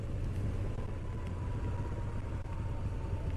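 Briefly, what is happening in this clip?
Engine and road noise from a moving vehicle in traffic.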